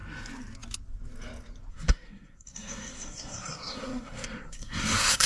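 A rock climber's effortful breathing and grunting close to the microphone on a strenuous sandstone overhang, with a sharp knock about two seconds in and a loud, breathy rush near the end.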